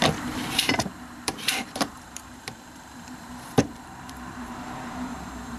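Short scrapes and clicks on a steel nail-stamping plate: several quick strokes in the first two seconds, then one sharp click a little before the middle as the silicone stamper is pressed onto the plate to pick up the design. A low steady hum runs underneath.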